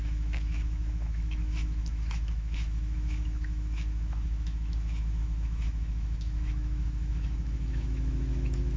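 A person chewing fruit, with scattered short wet mouth clicks, over a steady low hum.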